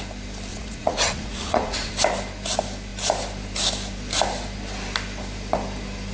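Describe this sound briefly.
Chef's knife cutting a peeled green apple on a cutting board.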